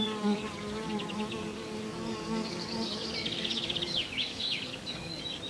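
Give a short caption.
Bees buzzing, a steady hum.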